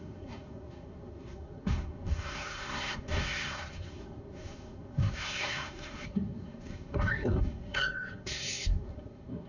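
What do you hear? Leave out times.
Hand work at a silk-screen printing bench.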